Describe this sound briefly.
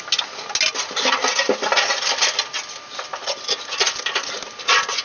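Irregular small clicks, scrapes and rustles of hands working a wiring harness, tape and pull line into a car's rear body.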